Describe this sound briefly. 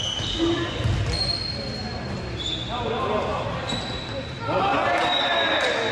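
Indoor volleyball play in an echoing sports hall.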